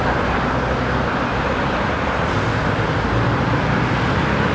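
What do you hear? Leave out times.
Freeway traffic: a steady rush of cars and trucks passing.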